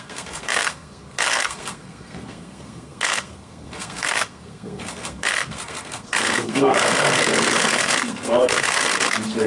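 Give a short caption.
Press photographers' camera shutters clicking.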